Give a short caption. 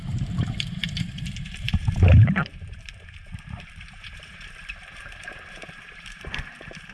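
Underwater sound through a diving camera's housing: low rushing, gurgling water noise in two stretches.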